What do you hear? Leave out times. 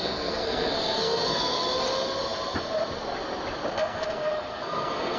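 Bombardier Incentro AT6/5 tram passing close by on street track, with a whine that rises in pitch as it goes past.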